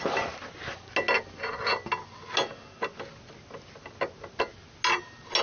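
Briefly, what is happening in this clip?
Wrench working a nut on a control arm or tie rod end: irregular sharp metallic clicks and clinks, some in quick pairs.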